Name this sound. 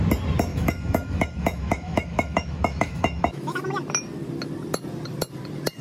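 hammer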